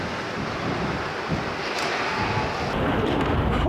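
Wind rumbling on the microphone outdoors, a noisy haze that grows slowly louder. Right at the end a short pitched sound rises and falls once.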